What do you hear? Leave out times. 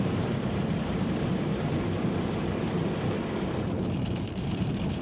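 Motor City Wash Works conveyor car wash working over the car, heard from inside the cabin: a loud, steady rushing of water spray and washing equipment against the body and glass.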